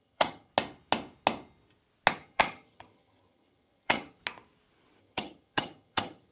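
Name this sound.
hammer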